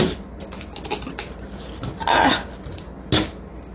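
Thick clear slime being stretched and pressed by hand, giving scattered small clicking pops. Three louder clicks and crackles stand out: one just after the start, a longer one a little past halfway, and a sharp one about three-quarters through.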